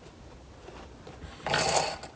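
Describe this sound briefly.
Sewing clips being snapped onto the edge of layered fabric, with fabric rustling.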